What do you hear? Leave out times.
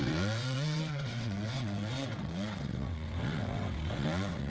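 Enduro dirt bike engine revving up and down over and over as the bike is worked up a steep, rocky climb.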